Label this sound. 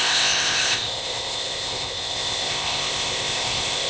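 belt grinder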